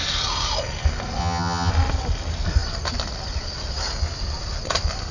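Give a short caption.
Mini RC stunt car's small electric motor whirring, its wheels spinning against the clear plastic ball it has been shut inside.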